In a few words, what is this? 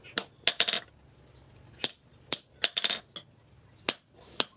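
hammer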